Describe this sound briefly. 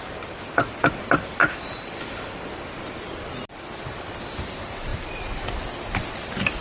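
Intermittent knocks and scrapes of block-laying: a steel trowel tapping and scraping concrete blocks set in mortar.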